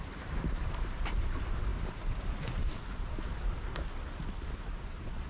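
Strong wind buffeting the microphone in gusts, a rumbling roar, with a faint wash of the sea behind it and a few light clicks.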